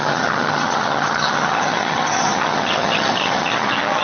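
Small birds chirping, a few scattered chirps and then a quick run of short chirps near the end, over a steady outdoor hiss.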